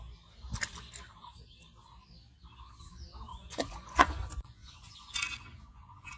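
A small splash in the water about three and a half seconds in, the loudest sound, amid faint handling and rustling sounds.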